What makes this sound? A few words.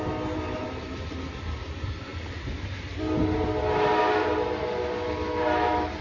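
train horn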